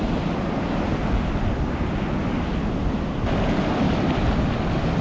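Ocean surf breaking and washing up the beach, with wind buffeting the microphone. About three and a half seconds in, the hiss of the wash grows brighter and louder.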